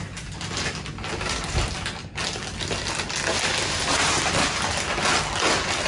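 Plastic packaging crinkling and crackling as it is handled and pulled open by hand, with sharper crackles in the second half.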